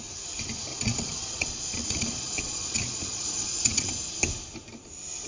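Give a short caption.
Metal clinks, scrapes and knocks of a wrench working the nuts and washers on a stainless steel pipe flange as it is bolted to a water tank panel, over a steady hiss.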